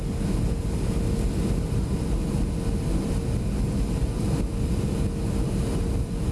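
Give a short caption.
Cabin noise of a Boeing 737-700 in flight on approach with flaps extended: a loud, steady rush of airflow under the drone of its CFM56 turbofan engines.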